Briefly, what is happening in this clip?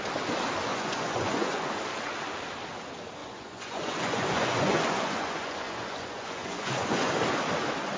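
Sea surf: waves breaking and washing up a beach.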